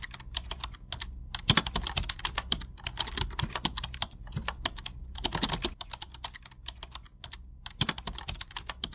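Computer keyboard typing: quick, irregular key clicks in runs with short pauses, stopping abruptly near the end. A faint low hum sits underneath.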